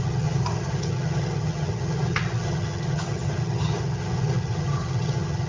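Steady low machine hum of a commercial kitchen range, with a few light taps and scrapes of a metal ladle stirring thick simmering sauce in an iron pan.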